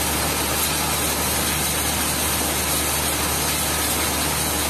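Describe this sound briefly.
Asphalt mixing plant running: a loud, steady machinery drone with a low hum and a constant hiss.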